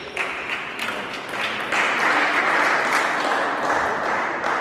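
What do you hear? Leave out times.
Spectators applauding after a point in a table tennis match.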